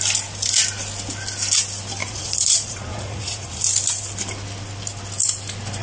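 Mixed salad leaves being torn by hand and dropped into a glass bowl: short, irregular crisp tearing crackles, roughly one a second, over a low steady hum.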